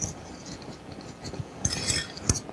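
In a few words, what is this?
spoon and bowl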